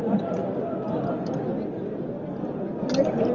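Background murmur of many distant voices in a large sports hall, with a couple of faint sharp clicks near the end.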